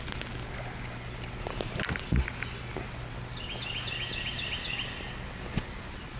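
A single sharp click about one and a half seconds in, then a soft low thump, and a little later a bird's quick run of short repeated chirps, over a steady low background rumble.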